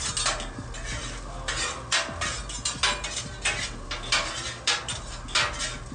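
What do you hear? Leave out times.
Metal spatula and fork clicking and scraping irregularly on a Blackstone flat-top griddle, over the sizzle of onions and garlic frying in oil.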